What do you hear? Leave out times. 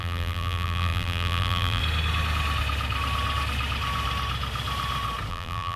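Overland truck's engine running with a low rumble as it backs up slowly.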